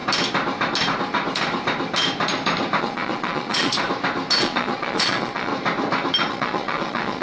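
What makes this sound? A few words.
blacksmith hammer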